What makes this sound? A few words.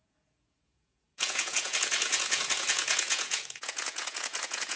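clicking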